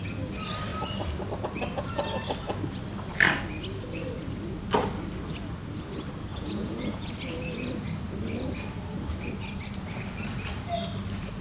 SBG, El Petit Zoo den Pere - Mañana
Ambiente en el Petit Zoo den Pere una mañana de verano.
Spain, 4 August 2011, 09:30